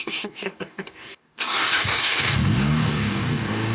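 Mazda RX-7's 13B rotary engine running, its pitch rising over about a second and then holding at a steady raised speed while it sucks water into the intake through a vacuum line to blast out carbon. A man laughs briefly just before the engine comes in.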